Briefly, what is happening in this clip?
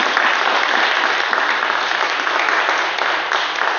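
Audience applauding.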